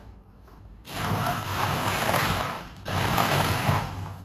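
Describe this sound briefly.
Pet otter scrambling into and through a clear plastic play tube: a series of rattling, scraping bursts of claws and body on the plastic.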